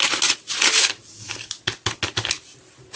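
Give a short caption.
Hand whisk beating thick cupcake batter in a glass bowl: wet scraping and clicking strokes against the bowl, coming in bursts with short pauses between.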